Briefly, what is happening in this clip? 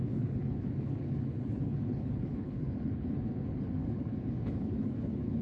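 A machine running with a steady low drone and a constant hum.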